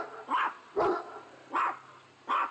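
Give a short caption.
Dog barking repeatedly as an alert: about a dozen sharp barks at irregular intervals, some in quick pairs, with short pauses between.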